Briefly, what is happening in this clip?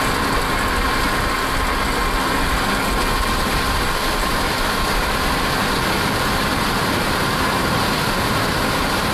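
Heavy farm machinery running steadily, a combine harvesting corn with a tractor working alongside.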